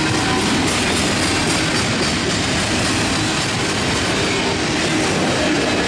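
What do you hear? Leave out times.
CSX mixed manifest freight train rolling past at close range.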